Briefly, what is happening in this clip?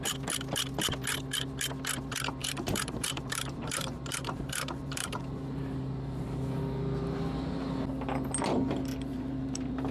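Steel load chains clanking and rattling.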